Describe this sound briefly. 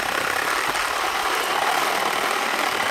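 WORX 40V battery-powered electric chainsaw cutting through a dead tree branch in three long runs, going fully silent between them when the trigger is released.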